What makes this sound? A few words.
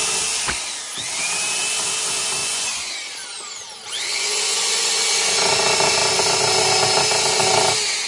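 angle grinder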